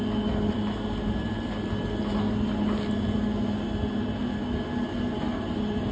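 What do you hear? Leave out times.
Chairlift bottom terminal machinery running: a steady, even machine hum at one constant low pitch.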